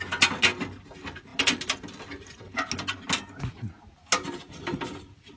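Irregular metallic clicks, rattles and scrapes from hands working the igniter wire's push-on connector and the sheet-metal parts of an Atwood 8525 RV furnace's igniter and gas valve assembly.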